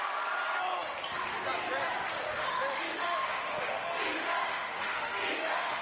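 Basketball being dribbled on a hardwood gym floor under the steady noise of a crowd talking and shouting.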